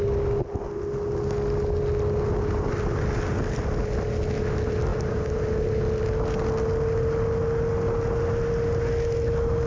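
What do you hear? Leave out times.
Sport motorcycle engine running at cruising speed.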